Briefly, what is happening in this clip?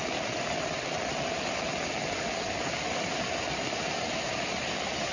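Steady rushing of a fast-flowing stream pouring over a low weir.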